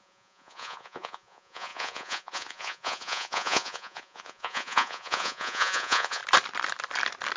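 Shiny plastic blind bag crinkling in the hands as it is cut open with scissors and its contents pulled out. The dense run of crackles starts about half a second in and eases off near the end.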